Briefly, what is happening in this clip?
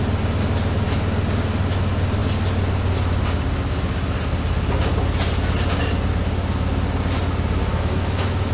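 A steady low mechanical hum.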